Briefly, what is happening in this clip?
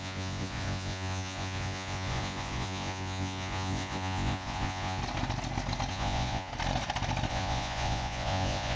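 1972 Dodge Challenger's 340 V8 idling steadily through its dual exhaust.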